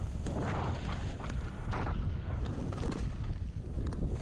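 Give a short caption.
Wind buffeting the microphone of a handheld camera while skiing downhill, with skis hissing and scraping over packed snow in swells as the skier turns.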